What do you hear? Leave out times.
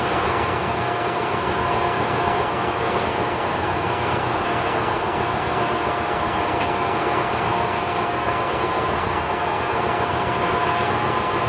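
Diesel engine machinery running steadily and loudly, an unchanging engine-room din with a constant high whine over it.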